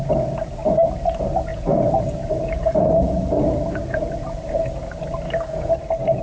hydrophone recording of water draining back from the high tide into the sea
Sint Jacobiparochie, The Netherlands, November 2014